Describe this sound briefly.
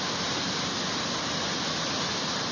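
Steady, loud din of a weaving hall with many looms running, dominated by an even high hiss.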